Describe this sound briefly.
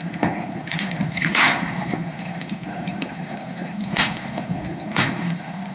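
Logs burning in a fireplace, crackling with irregular sharp pops and snaps over a faint steady low hum.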